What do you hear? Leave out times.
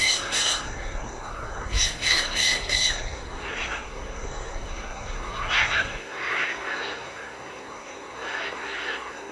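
Several birds calling and chirping, overlapping short whistles, slurred notes and chirps.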